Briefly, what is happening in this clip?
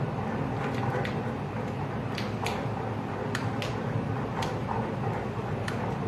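Sharp, irregular clicking: about a dozen ticks at uneven intervals, some in quick pairs, over a steady low room noise.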